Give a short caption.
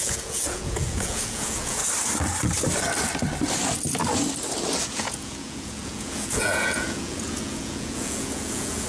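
Rustling, scraping and light clinking as a large military surplus nylon parachute and its bundled suspension lines are pulled out of a cardboard box.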